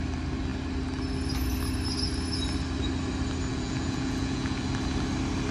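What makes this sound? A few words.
train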